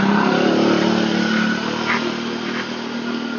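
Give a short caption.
A motor vehicle's engine going by and fading away.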